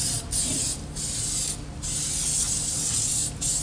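Aerosol can of black-on-black spray dressing spraying into an engine bay: a steady hiss, broken by several short pauses between bursts.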